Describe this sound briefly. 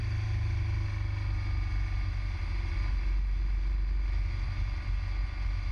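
Motorcycle engine running at road speed, its pitch rising and falling with the throttle, under heavy wind rumble on the bike-mounted camera.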